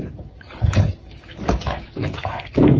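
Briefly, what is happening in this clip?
Bulldog nosing and licking at a mirror: five or six short, irregular bursts of snuffling and knocks against the glass.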